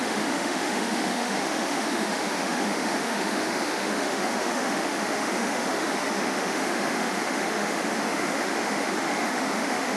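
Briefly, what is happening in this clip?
Steady, even rushing noise with no low rumble and no changes, like fast-flowing water.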